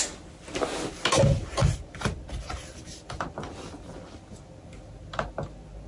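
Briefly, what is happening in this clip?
Typing on a laptop keyboard: soft, irregular key clicks.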